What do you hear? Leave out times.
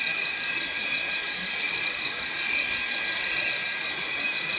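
Night chorus of crickets and other insects: several steady high trills at different pitches overlapping, the highest pulsing rapidly, unbroken throughout.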